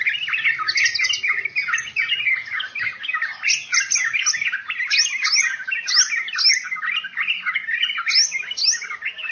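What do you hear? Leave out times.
Yellow-vented bulbul (trucukan) chattering busily and without a break, a dense stream of bubbling notes with frequent quick rising notes above them.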